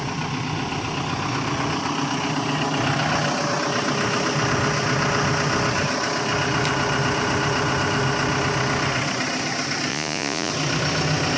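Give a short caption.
Diesel engine of a Volvo EC140 LC hydraulic excavator idling steadily.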